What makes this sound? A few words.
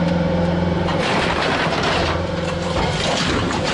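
skid steer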